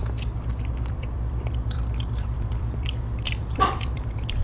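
Close-miked chewing of french fries: a steady run of wet mouth clicks and smacks, with one slightly louder smack a little before the end, over a steady low hum.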